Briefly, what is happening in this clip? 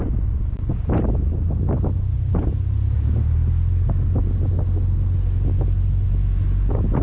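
Low engine and exhaust rumble of a car driving slowly, picked up by a camera mounted on its rear, with many short knocks of wind buffeting on the microphone.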